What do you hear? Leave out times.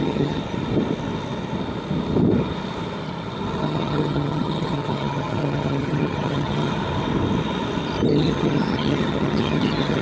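Kubota M6040SU tractor's diesel engine running steadily under load while pulling a cultivator through deep mud.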